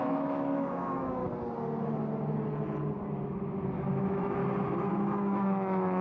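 Two cars passing one after the other at speed under open throttle. Each engine note falls in pitch as the car goes by, about half a second in and again near the end.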